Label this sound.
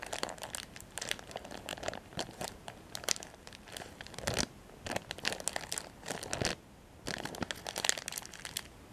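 candy wrapper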